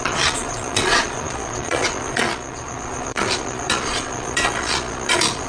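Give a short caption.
Slotted spatula stirring and mashing soft aubergine in a non-stick frying pan, with irregular taps and knocks against the pan and scraping. A steady hum and faint high whine run underneath.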